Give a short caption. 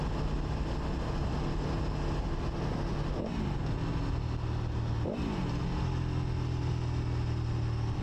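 Aprilia Tuono V4 1100 RR's 1077 cc V4 engine running steadily at riding speed, heard from the rider's seat over wind noise.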